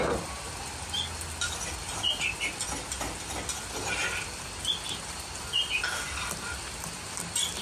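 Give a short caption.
Steady patter of rain.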